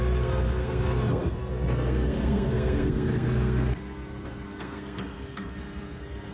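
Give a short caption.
Skid steer engine running steadily under throttle as the machine is driven.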